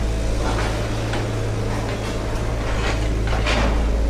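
Construction-site noise: a steady low rumble with a few faint knocks and clatters spread through it.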